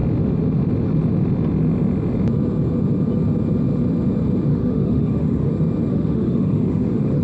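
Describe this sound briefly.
Steady airliner cabin noise on the landing approach: a loud, even rush of engines and airflow heard from inside the passenger cabin.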